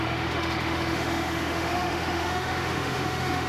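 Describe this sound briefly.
Massey Ferguson 260 tractor's three-cylinder diesel engine pulling an 18-disc harrow through a field.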